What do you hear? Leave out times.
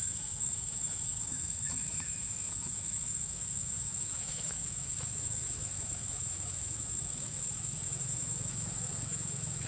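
Steady, unbroken high-pitched drone of insects, with a low steady rumble beneath it.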